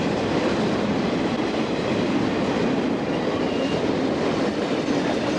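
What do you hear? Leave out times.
Southern Pacific intermodal freight train passing close by: container and trailer flatcars roll over the rails with a steady rumble.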